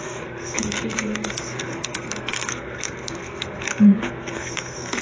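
Foil blind-bag toy pouch being handled and picked up, crinkling with irregular crackles.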